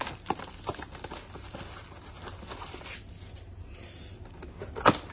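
Hands unwrapping and opening a cardboard trading-card hobby box: faint rustling and crinkling with scattered small clicks, and a sharper click near the end as the lid comes open.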